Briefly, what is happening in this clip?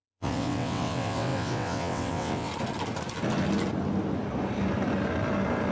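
Drag-car engines running at low speed as hot rods roll past one after another.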